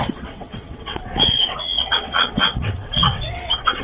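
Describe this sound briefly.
German shepherd dog giving short, high whimpers, with scuffing and clicks as it moves about on a concrete floor.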